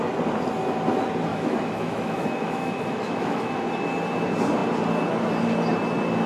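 Seoul subway train running on the rails: a steady rumbling noise with thin steady whining tones over it, after a short knock at the start.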